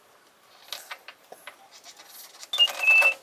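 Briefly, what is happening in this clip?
A small carved wooden ring rubbed by hand with sandpaper, in short scratchy bursts with fainter scratching between them and a brief squeak.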